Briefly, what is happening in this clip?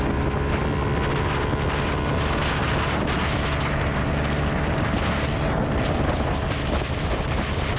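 Honda CBR250RR motorcycle engine running steadily under way, heard from the bike with heavy wind noise buffeting the microphone.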